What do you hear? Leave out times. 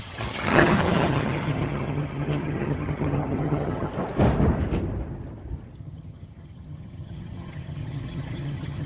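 Heavy rain falling steadily in a thunderstorm, with loud thunder.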